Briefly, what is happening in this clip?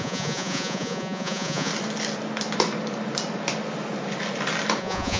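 Plastic bag crinkling and rustling as its contents are shaken into a small bowl.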